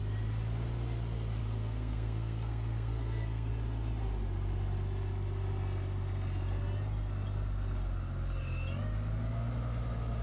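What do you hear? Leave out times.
Diesel engine of a Weidemann compact loader running at work nearby, its pitch dropping and rising again several times as the load changes.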